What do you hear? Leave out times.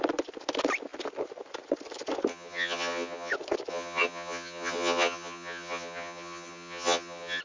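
Footsteps crunching in deep snow and scattered knocks of firewood logs being handled and stacked on a wooden sled, with a few sharper wooden clacks.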